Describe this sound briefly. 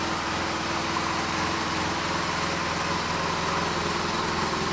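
A 2013 BMW R1200GS Adventure's boxer-twin engine starts and catches at once.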